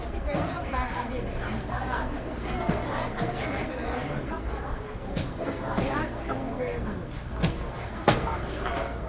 南門市場, Taoyuan Dist., Taoyuan City - Walking through traditional markets
Walking through traditional markets, Traffic sound